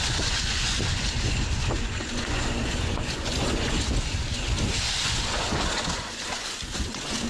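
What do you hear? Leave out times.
Wind buffeting a camera microphone while riding a bicycle: a heavy, steady rumble with scattered sharp clicks and rattles.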